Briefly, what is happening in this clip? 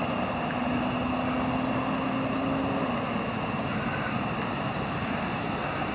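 Steady hum of a distant engine.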